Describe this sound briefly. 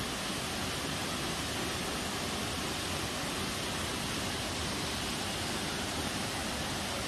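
Mountain waterfall running high, with a lot of water pouring over rocks.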